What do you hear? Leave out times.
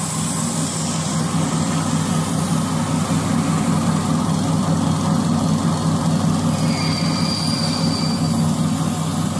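Plastic lollipop-stick extrusion line running.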